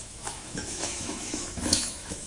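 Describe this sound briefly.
Close-up eating sounds of a person eating rice by hand: irregular wet smacks and clicks from chewing, with fingers mixing rice on a steel plate.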